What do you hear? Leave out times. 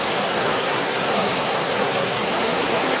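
Fast trout creek rushing over rocks and through whitewater riffles: a steady, unbroken rush of water.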